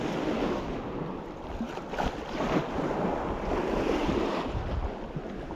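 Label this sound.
wind and waves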